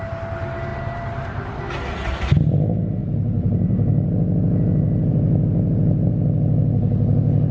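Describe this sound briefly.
Turbocharged Subaru WRX flat-four engine running through a catless, straight-through Tomei titanium exhaust while driving.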